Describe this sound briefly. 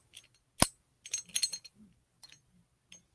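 Mindy padlock being worked with its key in it.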